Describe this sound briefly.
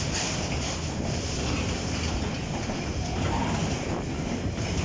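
Container freight train wagons rolling past at close range, steel wheels running over the rails in a steady noise.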